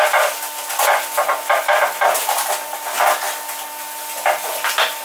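Antistatic cloth in a gloved hand wiping a sanded Audi A6 C6 door panel before painting, in short irregular rubbing strokes. A faint steady hum runs underneath.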